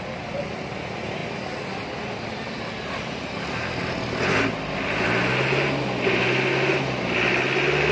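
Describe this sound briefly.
Old Mitsubishi 'umplung' light truck's engine running through its modified exhaust. It idles steadily.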